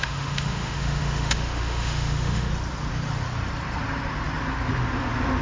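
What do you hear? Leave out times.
Steady road traffic rumble from passing cars and motorbikes, with sharp knocks now and then from a large knife chopping into palmyra palm fruits.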